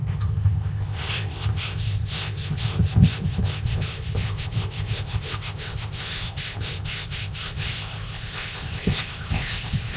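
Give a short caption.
Scouring pad scrubbing a freshly electrolysed cast iron skillet, rapid scratchy back-and-forth strokes, working off the black oxide and flash rust.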